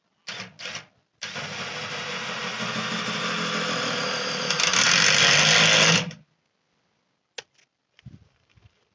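Cordless drill working into corrugated iron sheeting on a timber frame: two short blips, then a steady run of about five seconds that gets louder near the end before it stops.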